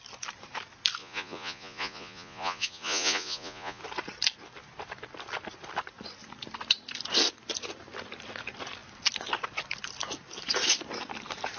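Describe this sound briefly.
Close-miked eating sounds: irregular crunching bites and chewing of skewered fried and grilled food.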